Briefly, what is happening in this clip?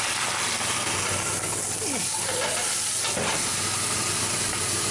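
Whole seasoned chicken sizzling as it sears in a hot bare cast iron Dutch oven.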